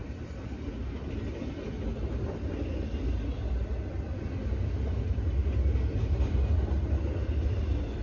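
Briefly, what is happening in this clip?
Double-stack intermodal freight train passing close by.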